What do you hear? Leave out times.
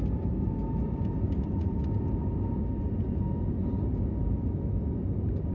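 Airbus A321neo's Pratt & Whitney PW1100G geared turbofan engines spooling up to take-off thrust, heard from inside the cabin.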